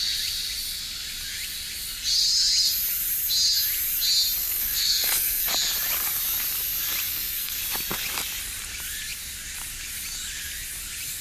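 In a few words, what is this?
cat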